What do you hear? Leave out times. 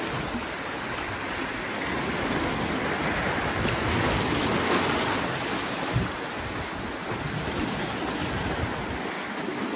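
Sea waves washing over breakwater rocks, with wind buffeting the microphone.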